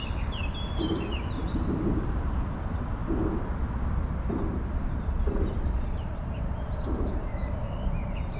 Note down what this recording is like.
DIN 90 -> AKG C414XLS -> SD USBpre2 -> Sony PCM D50